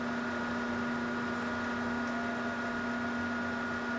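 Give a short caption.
Cincinnati Milacron 220-8 centerless grinder running: a steady machine hum with a strong low tone and a higher whine.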